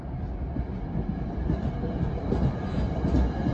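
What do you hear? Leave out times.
NJ Transit commuter train, a Comet coach set with an ALP-45DP dual-mode locomotive working on diesel, accelerating out of the station past the listener. Wheels clack over the rail joints and the locomotive's engine runs.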